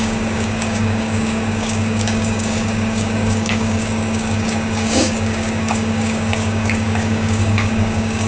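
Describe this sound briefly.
Wooden chopsticks stirring seasoned minced beef in a ceramic bowl: soft wet squishing with scattered light clicks of the sticks against the bowl, over a steady low hum.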